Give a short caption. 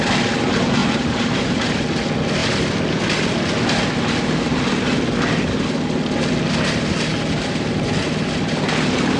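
A small sailboat's auxiliary engine running steadily under the rush of wind and water.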